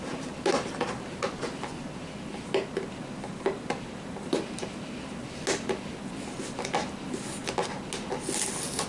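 Hands handling and picking at a taped product box: irregular sharp clicks and taps roughly once a second, with a short scrape near the end.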